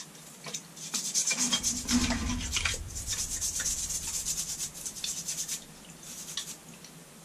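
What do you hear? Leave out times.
Carburettor part being scrubbed with a toothbrush over the liquid of an ultrasonic cleaner: irregular brushing strokes with wet splashing and dripping.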